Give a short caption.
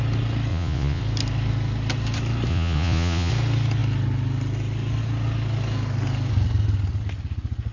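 ATV engine running steadily under way, with a few clicks and knocks.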